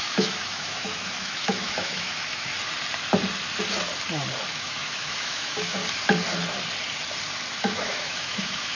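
Chicken wings frying in a pot with a steady sizzle while a wooden spatula stirs them, scraping and knocking against the pot every second or two.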